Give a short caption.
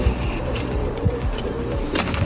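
Debris being handled and shifted in a cluttered garage doorway.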